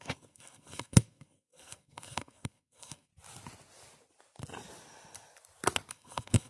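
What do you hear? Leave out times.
Crinkling and rustling of a shiny, coated puffer jacket as the wearer moves, in irregular sharp crackles and scrapes.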